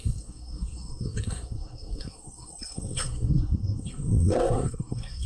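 A steady high-pitched insect drone over an uneven low rumble of handling noise from the carried phone, with one loud thump about four and a half seconds in.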